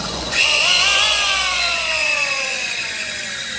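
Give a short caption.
Electric hand planer's motor and cutter drum running free with no wood, in short bursts: each time the trigger is let go the whine falls in pitch as the drum coasts down.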